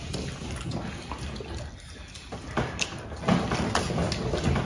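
Eating sounds from people having burgers and chips: chewing, with irregular small clicks and rustles of the takeaway paper wrapping.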